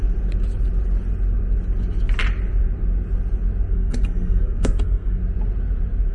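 Steady low drone of the car ferry Kitakami's machinery heard inside a passenger cabin. Over it come a few light clicks and knocks, the loudest about two and a half seconds in.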